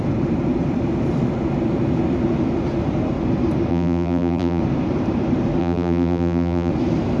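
Airliner cabin noise in flight: the steady, even sound of the engines and rushing air, heard from a window seat inside the cabin, heaviest in the low end.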